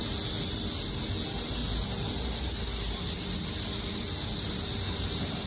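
Cicadas buzzing in one steady, high-pitched drone that sinks slightly in pitch near the end.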